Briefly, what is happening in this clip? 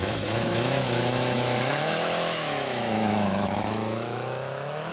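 Competition cars' engines revving hard up a hill climb, the pitch climbing and dropping again and again as the drivers shift gear and brake for the bends. Several cars pass one after another.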